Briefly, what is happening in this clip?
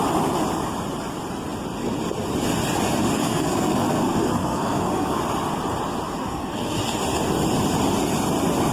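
Sea surf breaking on a sandy beach.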